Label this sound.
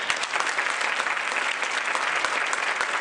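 audience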